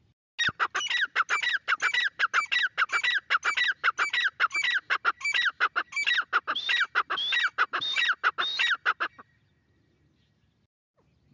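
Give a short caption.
Grey francolin (teetar) calling.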